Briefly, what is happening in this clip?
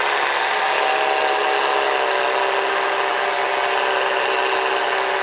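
Steady in-flight drone of the Revo trike's engine and pusher propeller in cruise: a set of even, unbroken tones.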